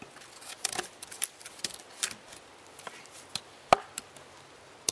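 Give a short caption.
Small wooden-handled axe chopping into a thin branch laid on a stump: sharp knocks of the blade biting into the wood.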